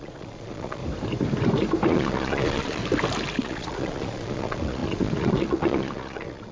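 Underwater noise picked up by a camera underwater: a rushing, sloshing haze with many scattered small clicks and crackles. It fades in at the start and fades out at the end.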